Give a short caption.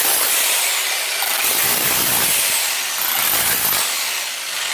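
A few clicks and knocks as a pointed chisel is fitted into a Parkside PBH 1500 F6 SDS-Plus hammer drill.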